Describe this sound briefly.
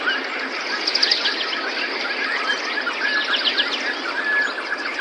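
Many small birds chirping and twittering in quick runs over a steady background hiss.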